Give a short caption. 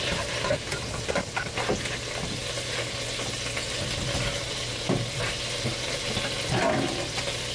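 Rendered pork-sausage fat sizzling steadily in a skillet, with a few sharp clicks and knocks from the slotted spoon and the pan or baking sheet.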